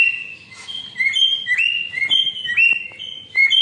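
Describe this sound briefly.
Cockatiel singing.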